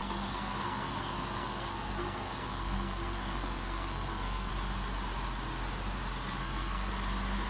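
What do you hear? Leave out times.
Heavy-haul truck's diesel engine running at low speed as it pulls a multi-axle low-loader slowly past, a steady low hum with rumble.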